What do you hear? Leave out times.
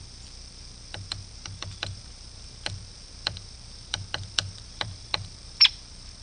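Hairy woodpecker pecking and prying bark off a tree trunk: irregular light taps and ticks, with four sharper, louder ones spread through the stretch.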